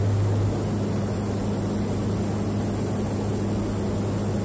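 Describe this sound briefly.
Cabin noise of a KC-130J Super Hercules: its four turboprop engines and propellers running with a loud, steady low drone and rushing noise.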